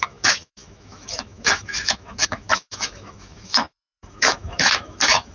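Tarot cards being shuffled and handled: a string of faint, irregular card clicks and snaps, with a short pause a little after three and a half seconds in.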